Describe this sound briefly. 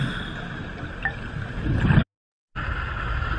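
Muffled underwater ambience picked up through a camera's waterproof housing: a steady hiss and gurgle with a few sharp clicks.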